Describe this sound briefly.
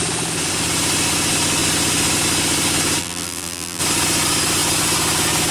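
Sawmill band saw running steadily as its blade rips lengthwise through a pine log, with the machine's drive running in a constant loud drone.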